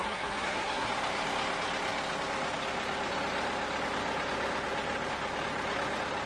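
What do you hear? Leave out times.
Flatbed tow truck's engine idling steadily, a constant hum with no change in pace.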